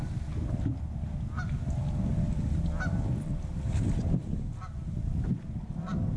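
Wind rumbling steadily on the microphone, with short honk-like calls from waterfowl repeating irregularly about once a second.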